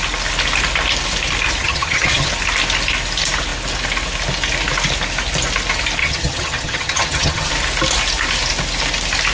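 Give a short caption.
Bacon-wrapped biscuits deep-frying in hot oil on medium-low heat: a steady sizzle full of small crackling pops.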